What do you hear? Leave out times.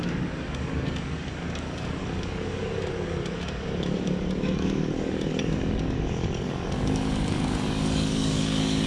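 Road traffic heard from a moving electric scooter: a low rumble of wind on the microphone.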